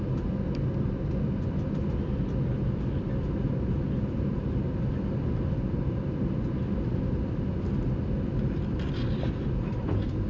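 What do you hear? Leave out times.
Steady low rumble and hum inside the cabin of an Airbus A320 with its CFM56 engines running, with a faint steady tone and a few light rattles.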